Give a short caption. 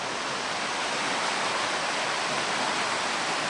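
Creek water rushing steadily, the stream running high.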